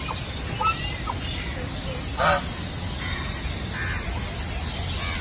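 White domestic geese honking now and then as they crowd in to be fed, with the loudest honk about two and a half seconds in, over a low steady background rumble.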